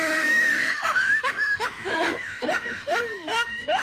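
A woman laughing hard in a long run of short bursts, with the pitch swooping up and down.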